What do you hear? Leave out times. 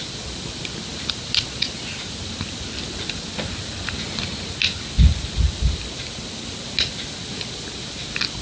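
Small, sharp metallic clicks at irregular intervals as a lock pick works the spool and serrated pin tumblers of a Sesamee padlock under tension, the pins setting and slipping.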